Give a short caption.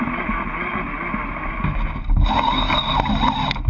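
Steady boat engine rumble and water noise heard through a camera mounted on a fishing reel, with a few sharp clicks and sudden breaks where the sound cuts.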